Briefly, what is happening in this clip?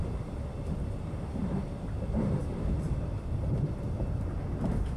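Steady low rumble of an Alstom X'Trapolis electric train running between stations, heard from on board: wheels on rail and running gear.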